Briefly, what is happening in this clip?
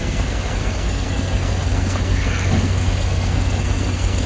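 An engine idling steadily: a constant low hum with no changes in speed.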